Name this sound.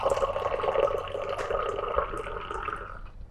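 tea pouring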